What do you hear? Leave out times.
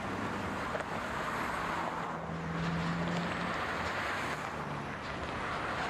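Road traffic passing close by.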